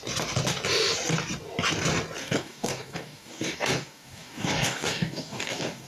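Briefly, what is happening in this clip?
Small scissors snipping and scraping through packing tape and corrugated cardboard, with the cardboard tearing and the tape crackling as a box flap is pulled open. Irregular snips and scrapes.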